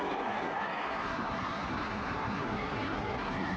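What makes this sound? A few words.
traffic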